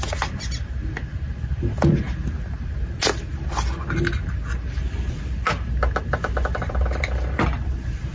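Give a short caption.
Sharp clicks, taps and knocks of small objects being handled.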